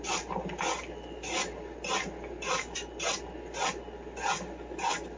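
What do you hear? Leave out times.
Knife slicing peeled carrots into coins on a cutting board.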